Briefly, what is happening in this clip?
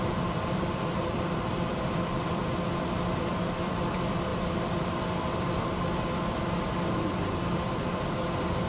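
Steady cockpit noise of a private jet climbing after takeoff: a constant rush of air with a steady hum that carries several fixed tones.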